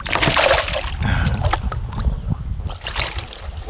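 Lake water splashing and sloshing at the side of a kayak as a small smallmouth bass is grabbed at the surface and lifted out. It comes in two bursts, one of under a second near the start and a shorter one about three seconds in, over a steady low rumble.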